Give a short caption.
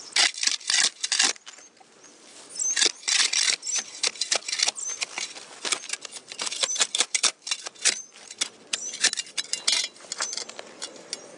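Gloved hands ripping clumps of grass and weeds out of packed soil by the roots: repeated crackling, tearing rustles with short pauses between pulls.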